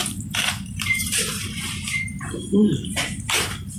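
A person eating a mouthful of macaroni and cheese: wet chewing with repeated mouth clicks and lip smacks, and a short hum of the voice about three seconds in.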